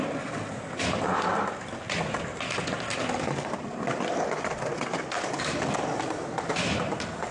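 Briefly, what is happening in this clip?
Skateboards rolling on concrete, with a rough rolling noise and many sharp clacks of boards and wheels hitting the ground and ledges.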